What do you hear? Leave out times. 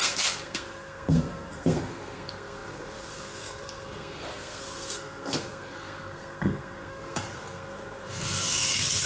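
Chinese vegetable cleaver blade stroked back and forth on a sharpening stone, making a gritty scraping rasp.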